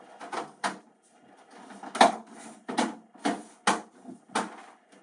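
Plastic air filter grille being pushed and snapped back into the rear housing of a desiccant dehumidifier: a run of about ten plastic clicks and knocks with some scraping, the loudest snap about two seconds in.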